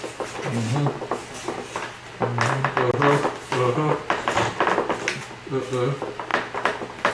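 Irregular light clicks, taps and creaks of a foam RC jet wing being worked onto its spars and pressed against the fuselage by hand, with brief low murmured voices.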